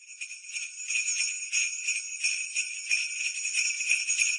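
Sleigh bells shaken in a steady rhythm, fading in over the first second.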